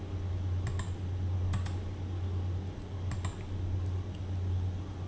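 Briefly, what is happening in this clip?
Computer mouse clicking, faint.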